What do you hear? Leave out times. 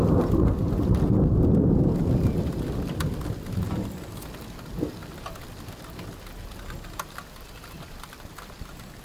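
Thunder.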